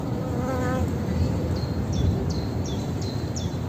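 A flying insect buzzing briefly with a wavering pitch near the start, then a small bird calling in a quick series of short, high chirps, over a steady low background noise.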